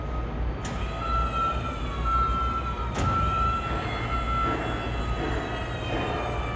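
Battery-electric Genie Z-34/22N boom lift working its boom: a steady high electric-motor and hydraulic-pump whine over a low hum, with higher tones that slide slightly down in pitch. Sharp clicks come about half a second in and again about two and a half seconds in.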